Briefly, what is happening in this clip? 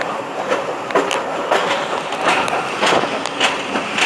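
Railway carriage running along the track.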